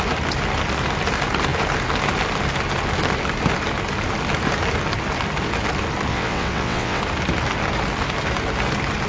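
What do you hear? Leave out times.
Rain falling on a black vinyl umbrella, heard from beneath the canopy: a dense, steady hiss of drops with many small sharp taps as they strike.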